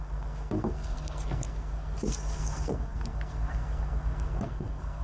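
About five light knocks and taps as a handheld plastic remote controller and a cardboard box are handled and set down on a wooden table, over a steady low hum.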